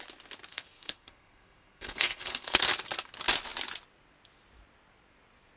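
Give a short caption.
Foil snack bag of potato chips crinkling as it is handled and waved about, in two stretches of crackly rustling.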